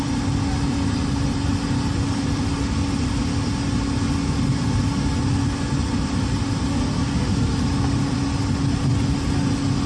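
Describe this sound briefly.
Steady cabin noise of a jet airliner taxiing: a constant low rumble from the engines and airflow with a steady hum.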